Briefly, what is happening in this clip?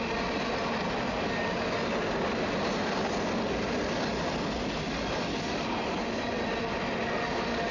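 Freight train of open-top gondola cars rolling through a curve: steel wheels rumbling and clacking on the rails.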